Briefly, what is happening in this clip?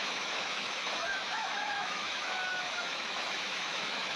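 Steady rain falling, an even hiss that does not change.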